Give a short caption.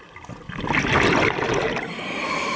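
Scuba diver breathing through a regulator underwater.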